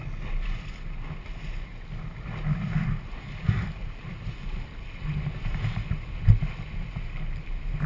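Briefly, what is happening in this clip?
Wind buffeting the microphone over water splashing around a small boat's hull, with scattered knocks.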